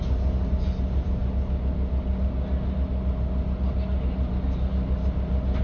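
Cummins ISL9 diesel engine of a New Flyer D40LFR transit bus idling steadily while the bus stands still, heard from inside the passenger cabin as an even low hum with a faint steady higher tone.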